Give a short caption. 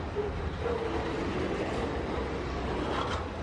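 Tasrail container freight train's flat wagons rolling past close by: a steady, loud rumble of steel wheels on the rails with occasional clicks over the rail joints.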